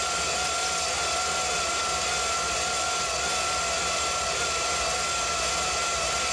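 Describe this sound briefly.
Bright Tech Developments power roller display's 24-volt motors winding a bus number blind back to its blank start: a steady electric motor whine with a slight waver in pitch.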